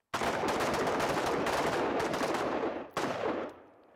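A line of carbines firing together, their rapid shots overlapping into a dense volley that starts about a third of a second in and thins out to a few scattered shots near the end.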